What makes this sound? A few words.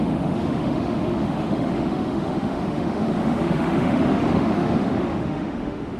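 ocean waves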